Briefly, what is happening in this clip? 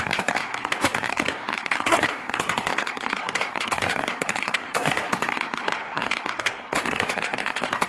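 Many pistols firing at once along a firing line: a continuous, dense crackle of overlapping gunshots with no real pause.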